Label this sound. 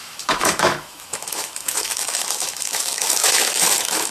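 plastic packaging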